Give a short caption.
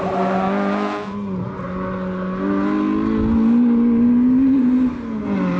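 Citroën Saxo rally car's engine revving hard through the gears on a timed course, its pitch climbing in repeated rises and falling sharply where it brakes and turns, several times over.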